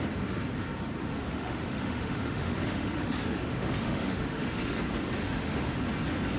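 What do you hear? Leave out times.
Steel wheels of a long string of loaded flatcars rolling past close by.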